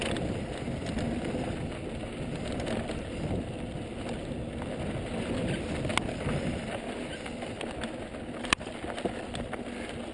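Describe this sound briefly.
Ibis Mojo HD mountain bike riding down a dirt trail: steady tyre rumble and wind rush over the microphone.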